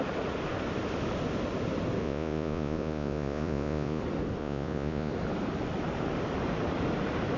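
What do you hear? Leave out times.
Ocean surf breaking and washing over a pebble beach: a steady rushing that swells and eases as the waves come in.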